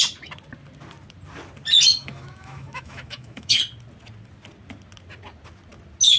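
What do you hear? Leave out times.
Zebra finches feeding in a plastic seed tray: about a dozen short, irregular bursts of rustling and scratching as they pick and scatter seed, with quiet between.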